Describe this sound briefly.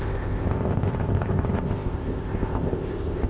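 Outboard motor of a fishing boat running at speed, a steady engine whine over heavy wind buffeting on the microphone.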